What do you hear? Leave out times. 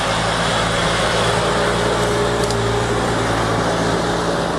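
Tümosan tractor's diesel engine running steadily under load while pulling a spring-tine cultivator, over a constant rushing noise.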